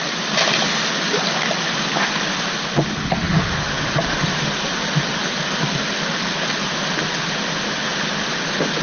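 Steady rush of water from a river waterfall and rapids, with scattered sharp knocks and clicks and a few low thumps about two and a half to three and a half seconds in.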